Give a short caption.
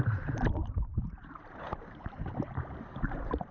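Muffled water sloshing and bubbling against an underwater camera at the surface of the sea, with scattered clicks and knocks.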